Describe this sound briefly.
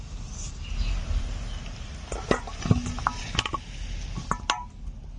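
Chicken sizzling in a hot steel karahi while a metal spatula scrapes and knocks against the pan.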